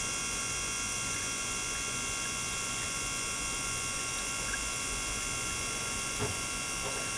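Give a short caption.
Ultrasonic tank system running: a steady buzzing whine made of many high, steady tones.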